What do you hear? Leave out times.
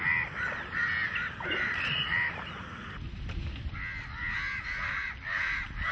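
A flock of crows cawing, many calls overlapping, over a low rumble.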